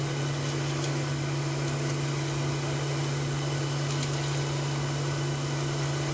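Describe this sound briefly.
Steady cabin noise of a Boeing 737-700 taxiing, heard from a seat over the wing: the CFM56-7 engines running at idle with a constant hum and fan-like whir, plus the air-conditioning.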